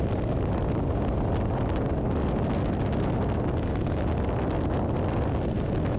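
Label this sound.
motorcycle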